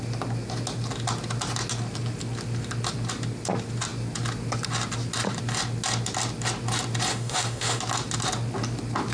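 Quick, irregular small clicks and taps from hands handling a copper ring lug, a nut and the plastic body of a high-amp circuit breaker, with long fingernails clicking against the parts. Two louder clicks come about three and a half and five and a half seconds in.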